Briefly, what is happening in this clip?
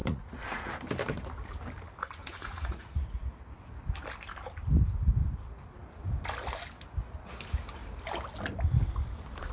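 Hooked crucian carp splashing at the pond surface as it is played in and netted, in a run of irregular splashes.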